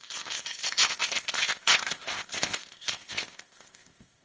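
Foil wrapper of a 2003-04 Pacific Hockey card pack crinkling as it is handled and torn open, a dense crackling that dies down about three and a half seconds in.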